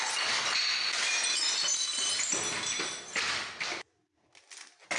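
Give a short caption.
Glass bottles filled with gel water beads smashing on marble stairs, with shards and beads clattering and tinkling down the steps. The clatter comes in four stretches, cut off by three short silences.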